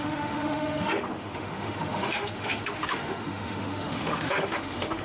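Komatsu PC210 excavator running with its hydraulics working as the boom is raised. A steady whine stops about half a second in, and scattered sharp clicks and knocks follow over the engine's steady hum. The boom is moving again at a speed that is now called all right, after a slow-operation fault.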